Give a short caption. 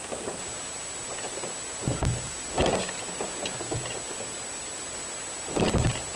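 A few separate thumps from a stopped motorcycle being handled, about four in all.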